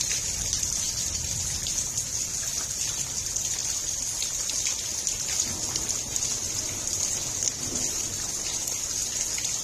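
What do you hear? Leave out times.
Steady hiss of heavy monsoon rain falling.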